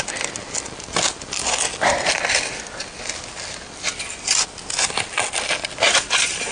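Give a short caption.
Hand digging in root-filled soil: irregular scrapes, crunches and snaps of a digging tool working through earth and roots.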